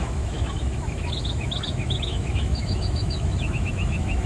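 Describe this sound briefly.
Twin-engine jet airliner on its takeoff roll, engines at takeoff power, a low rumble growing slightly louder as it approaches.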